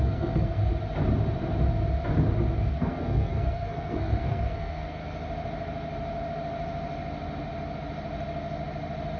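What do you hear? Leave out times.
Phone-handling rumble and footsteps of someone walking with the camera, with a few light knocks, over a steady mid-pitched hum.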